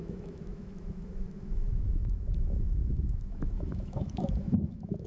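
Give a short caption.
Muffled underwater sound from a camera held below the surface: a continuous low rumble of moving water.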